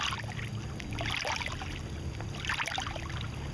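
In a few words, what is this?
water lapping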